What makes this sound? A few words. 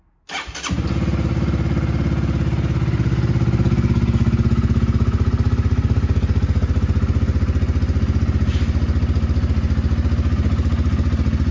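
motorcycle engine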